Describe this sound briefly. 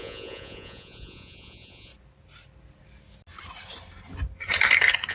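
Aerosol spray-paint can hissing in bursts, coating a metal watch case.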